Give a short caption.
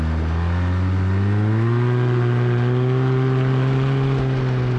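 Arctic Cat 1100 Turbo snowmobile, a turbocharged four-stroke triple with an MBRP aftermarket exhaust, running steadily at low revs.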